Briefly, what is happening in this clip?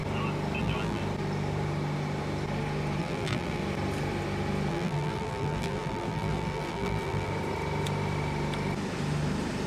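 Carrier reefer (refrigerated container) unit running with a steady low machine hum.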